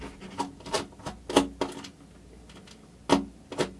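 Small sharp clicks and taps of a handheld screwdriver and screws being worked out of a router's circuit board, irregular, a run of them over the first two seconds, a pause, then three more near the end.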